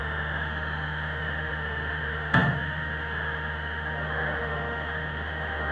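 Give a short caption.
2005 Bobcat S300 skid steer's Kubota diesel engine running steadily.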